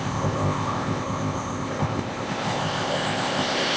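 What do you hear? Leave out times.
Model jet turbine in a BVM Super Bandit running on a ground test, a high whine over a steady rushing roar.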